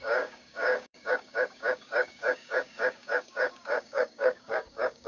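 A frog calling, repeating a short croaking note, about two a second at first and then quickening to about five a second from about a second in.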